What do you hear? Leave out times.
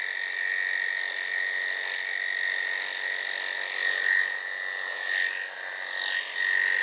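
Electric dog grooming clippers running with a steady high buzz, rising and falling in loudness as the blade shaves through a standard poodle's coat.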